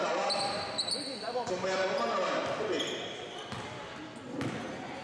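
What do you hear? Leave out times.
A basketball being dribbled on a hardwood gym floor, its irregular bounces echoing around a large sports hall.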